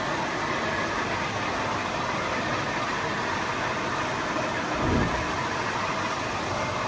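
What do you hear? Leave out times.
Industrial mixer running steadily, its paddle churning recycled rubber granules in the drum.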